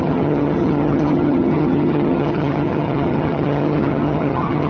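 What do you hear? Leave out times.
Steady engine and tyre noise of a moving car, heard from inside the cabin, with a constant low hum.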